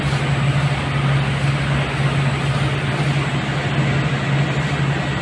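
River cruise boat's engine running with a steady low drone, under an even rushing noise.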